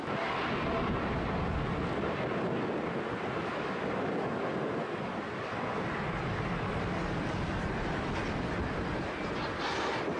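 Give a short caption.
Airliner jet engine noise, loud and steady, with wind buffeting the microphone.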